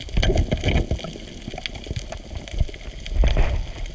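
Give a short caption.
Underwater water noise heard through a camera housing: low sloshing and bubbling in uneven bursts, over a faint steady high tone.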